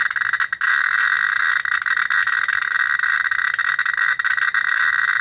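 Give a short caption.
Geiger counter clicking so fast, at about 5,000 counts per minute from radioactive thorianite, that the clicks merge into a dense steady crackle.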